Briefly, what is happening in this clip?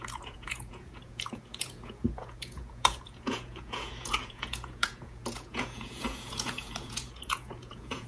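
A person biting and chewing crisp chocolate-coated biscuit sticks (cookies-and-cream Pocky), a faint run of small crunches with a few sharper snaps of bitten-off sticks.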